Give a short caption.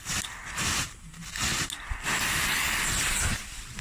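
Blitz-Donner flash tablets (small Category 1 fireworks) burning on paving: a hiss of burning.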